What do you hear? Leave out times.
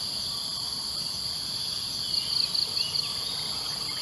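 Tropical forest ambience: a steady high insect drone.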